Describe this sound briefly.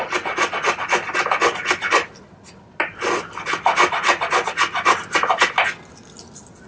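Hand tool rasping and scraping across wood in quick runs of strokes, flattening the broken end of a chair's support leg.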